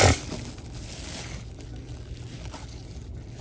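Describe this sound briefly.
1992 Upper Deck football cards sliding and rasping against one another as a stack is thumbed through by hand.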